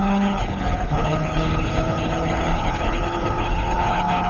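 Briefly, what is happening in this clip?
1995 Porsche 968's 3.0-litre inline-four engine heard from inside the cabin at racing speed.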